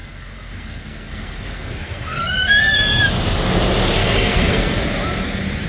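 A road vehicle passing: a low rumble and hiss builds, peaks about two thirds of the way through, then fades. About two seconds in there is a short high squeal that rises and then holds.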